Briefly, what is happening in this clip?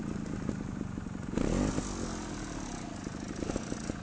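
Trials motorcycle engine idling, with quick throttle blips that rise and fall in pitch.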